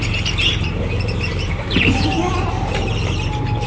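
Domestic pigeons flapping their wings as they crowd onto a feeding hand, with scattered short bird chirps and a sudden louder sound about two seconds in.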